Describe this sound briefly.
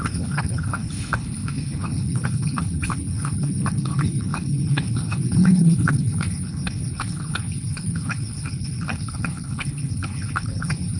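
A Shiba Inu lapping water from a bowl.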